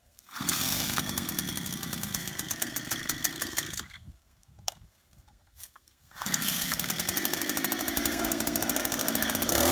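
Oshima 2P earth auger's 49.9 cc single-cylinder two-stroke engine being pull-started cold with the choke closed. It catches about half a second in and runs for about three seconds, then stops. It is started again about six and a half seconds in and keeps running, with its pitch rising and falling near the end.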